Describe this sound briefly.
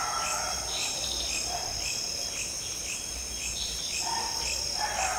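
Forest ambience: a steady, high, pulsing chorus of insects.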